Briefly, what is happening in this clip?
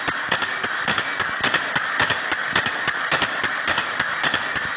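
Barbed wire making machine running, a steady mechanical clatter with a rapid, even clicking as the barbing head twists barbs onto the line wire.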